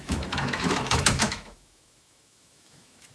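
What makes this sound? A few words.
door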